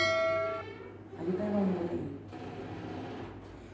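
A single bright bell-like ding that strikes sharply and rings out, fading over about a second.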